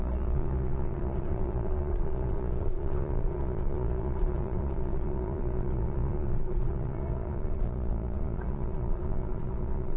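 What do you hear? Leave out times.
Saviem S45R bus's diesel engine running steadily under way, heard from the driver's seat inside the cab, with a few light rattles.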